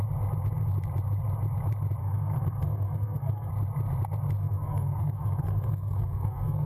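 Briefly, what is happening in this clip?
Wind buffeting a GoPro camera's microphone on a moving bicycle: a loud, steady low rumble.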